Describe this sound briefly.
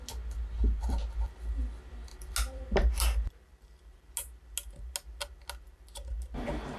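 Sharp clicks and taps of a steel scraper blade being worked into the split edge of old wooden panels, prying the layers apart.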